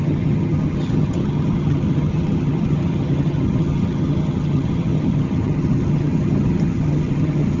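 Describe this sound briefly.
Steady cabin noise of a jet airliner descending on approach with its flaps extended: a low, even rumble of engines and airflow heard from a window seat over the wing.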